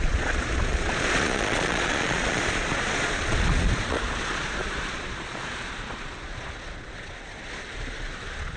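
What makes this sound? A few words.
wind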